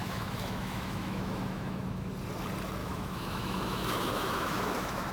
Soundscapes > Nature
Waves on a Beach (distant talking)
the waves of water lapping at a small Thames beach in London
beach, lapping, london, ocean, sea, seaside, shore, wave, waves